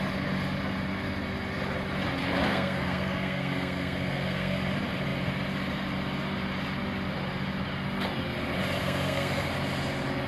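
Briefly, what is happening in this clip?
Diesel engine of heavy demolition plant running steadily with a low, even hum.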